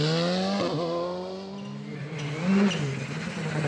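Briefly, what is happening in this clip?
R5 rally cars' 1.6-litre turbocharged four-cylinder engines accelerating hard, one car after another, the engine note climbing and dropping back at each upshift, with a stretch of quick throttle blips along the way.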